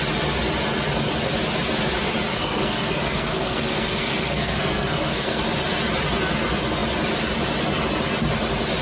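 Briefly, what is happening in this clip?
Mug sublimation tunnel furnace with a wire-mesh conveyor running, giving a steady mechanical drone.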